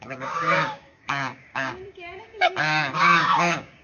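Domestic geese honking, about six calls in quick succession, some short and clipped, others drawn out.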